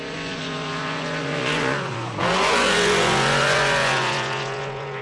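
Trophy Truck race engine running hard at high revs. About two seconds in, its pitch dips sharply and climbs back, and it then runs louder.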